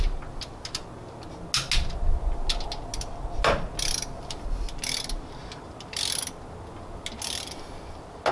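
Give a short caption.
Ratcheting torque wrench clicking in uneven spells as the LS1's rocker arm bolts are retorqued to 22 foot-pounds, with a few dull knocks of the tool against the engine.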